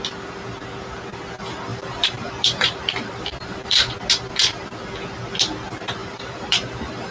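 Scattered light clicks and ticks, about ten irregularly spaced, as hands adjust threads and tama bobbins on a marudai braiding stand, over a faint steady hum.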